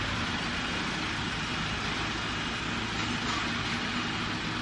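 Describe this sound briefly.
Tracked skid steer loader's diesel engine running steadily while its hydraulic lift arms move.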